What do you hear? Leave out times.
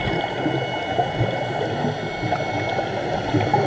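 Underwater ambience picked up by a GoPro in its waterproof housing while scuba diving.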